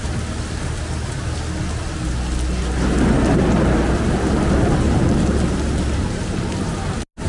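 Heavy rain falling steadily, with a low roll of thunder that swells about two and a half seconds in and fades again. The sound cuts out for a moment near the end.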